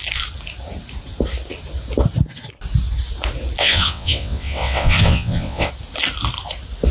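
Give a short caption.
Close-miked chewing of chocolate sponge cake with chocolate cream: irregular soft, wet mouth clicks and smacks, with a couple of brief pauses.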